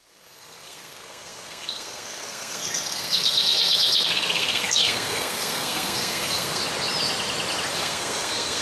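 Outdoor ambience of open woodland fading in, with songbirds: a fast, high trill about three seconds in, the loudest sound, then a short sweeping call and fainter trills over a steady low hiss.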